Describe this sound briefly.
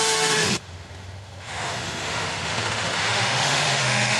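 Off-road vehicle engines revving and running, their pitch climbing and falling. The sound changes abruptly a few times, like cuts between shots.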